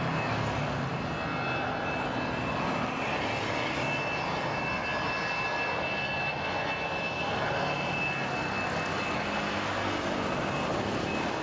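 Airbus A320-216's CFM56 jet engines at takeoff thrust as the airliner accelerates down the runway: a loud, steady rushing noise with a high whine over it.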